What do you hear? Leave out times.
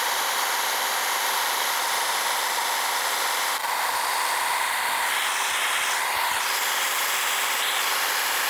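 Wells-Index vertical milling machine running with an end mill cutting a slot in steel: a steady cutting noise over a constant machine tone.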